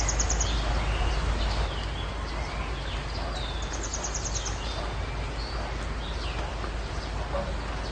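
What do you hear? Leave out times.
Steady hiss of heavy rain with wild birds calling over it.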